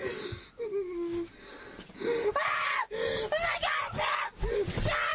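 A person's voice wailing and screaming in several long, drawn-out cries with a wavering pitch, loudest in the second half.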